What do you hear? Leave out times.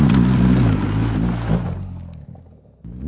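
BMW R 1250 GS's boxer twin revving and pulling hard off-road, with gravel clattering and scraping under the tyres as the bike passes close.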